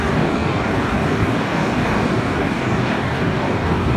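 Steady rumbling background noise in an airport tram station, even in level throughout, with a tram standing behind the closed platform doors.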